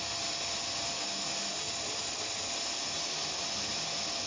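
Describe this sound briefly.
JetJoe 1400 model jet turbine spooling down from high power.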